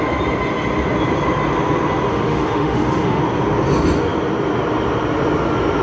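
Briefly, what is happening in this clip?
MTR Kwun Tong Line M-Train, a Metro-Cammell electric multiple unit, running along the line, heard from inside the passenger car as a steady rumble of wheels on rails.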